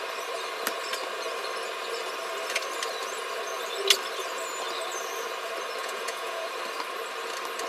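Steady background hiss with a few light, sharp clicks and taps of hairpins and a comb as hair is pinned on a mannequin head; the sharpest click comes about three and a half seconds in.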